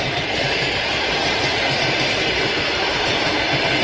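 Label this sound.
passenger train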